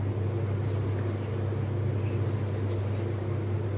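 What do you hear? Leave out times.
Water poured from a glass jug into a metal cooking pot, over a steady low electrical hum. A few sharp knocks of a wooden spoon against the pot are heard along the way.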